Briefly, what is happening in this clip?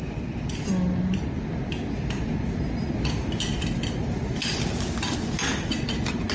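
Scattered light clicks and clinks of the pipes and plastic fittings of a swing-down toddler bed rail being handled and pushed together.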